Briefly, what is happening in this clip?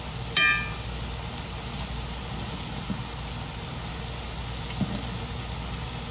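Cornmeal-coated summer squash slices frying in hot oil in a cast iron skillet, a steady sizzle.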